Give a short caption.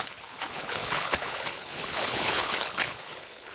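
Leaves and undergrowth rustling and stems snapping as banana plants are cut and handled, with scattered sharp knocks and chops from a machete.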